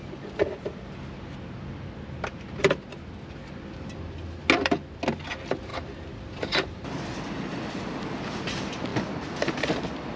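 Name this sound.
rummaging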